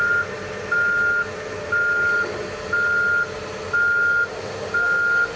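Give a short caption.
Wheel loader's diesel engine running steadily.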